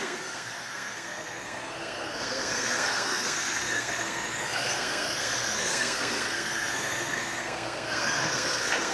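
Several radio-controlled oval race trucks running flat out together, their motors and drivetrains giving overlapping high-pitched whines. Each whine climbs as a truck speeds up along a straight and drops back as it slows into a turn, again and again as the trucks lap.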